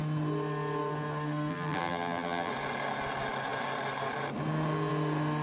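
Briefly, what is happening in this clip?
CNC stone engraving machine's spindle cutting into black granite: a steady mechanical whine over a grinding hiss.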